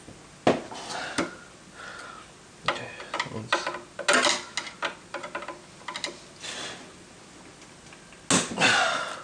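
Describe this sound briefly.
Screwdriver working at stuck bracket screws on a car cassette head unit: irregular clicks, small knocks and scrapes of metal tool on metal.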